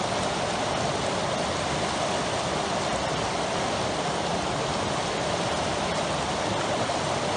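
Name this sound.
stream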